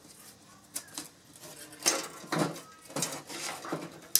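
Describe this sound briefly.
Flathead screwdriver prying at the thin sheet-metal frame of a Samsung SyncMaster 940BW's LCD panel, unclipping its plastic frame: irregular metallic clicks, scrapes and clatter.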